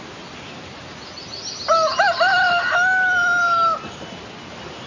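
A rooster crows once, about two seconds in. It gives a few short broken notes, then one long drawn-out note that ends about four seconds in.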